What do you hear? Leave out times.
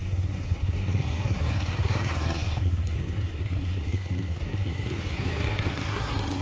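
KTM 390 Adventure's single-cylinder engine running steadily with a rapid, even low pulse as the motorcycle sets off on the ride.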